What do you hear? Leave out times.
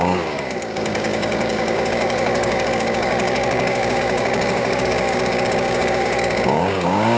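Husqvarna 125B two-stroke leaf blower engine being started.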